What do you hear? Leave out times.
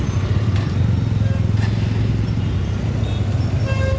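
Riding a motorcycle through city traffic: a steady low rumble of engines and road.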